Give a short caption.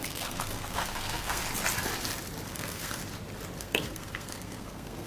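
Plastic piping bag of sour cream and mayonnaise crinkling and rustling in the hands.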